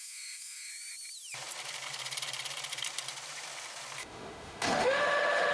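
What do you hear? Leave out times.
An angle grinder's cut-off wheel cutting through a 4140 steel bar, a steady high whine.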